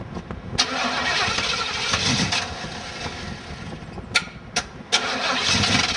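Starter cranking a Chevrolet Monte Carlo SS engine that has sat unstarted for years. Two tries: a clunk and about two seconds of cranking, two sharp clicks, then another clunk and about a second more of cranking. The engine does not catch.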